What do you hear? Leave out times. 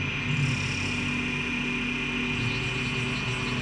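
Three-spindle CNC wood lathe running with its wood blanks spinning: a steady machine hum with a high whine.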